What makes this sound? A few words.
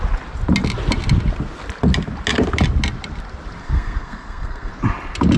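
kayak paddle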